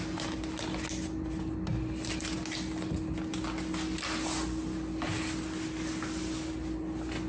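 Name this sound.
kitchen handling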